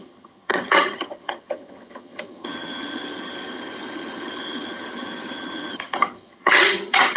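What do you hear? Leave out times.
Sharp wooden knocks and clacks of workpieces and bar clamps being handled and set down on a sliding table saw, in several quick clusters. Between them runs a steady machine hum, broken by short silent gaps.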